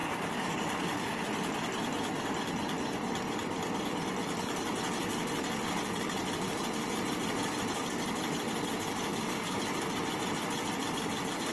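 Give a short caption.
Homemade miniature double-acting piston steam engine running fast on steam, a rapid, steady mechanical clatter from the piston and flywheel, over the steady hiss of the gas torch heating its boiler.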